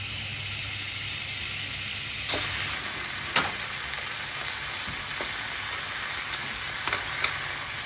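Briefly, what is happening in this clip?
Chicken skewers sizzling as they fry in oil in a pan.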